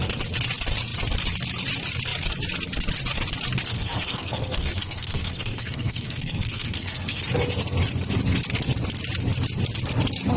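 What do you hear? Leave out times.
Double-shaft plastic shredder (Model 600) running under load, its toothed counter-rotating shafts breaking up rigid plastic grating and plate. The result is a continuous loud clatter of cracks and snaps over the steady running of the machine.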